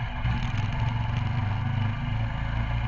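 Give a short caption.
Coleman CT200U mini bike's 196cc single-cylinder engine running steadily while ridden.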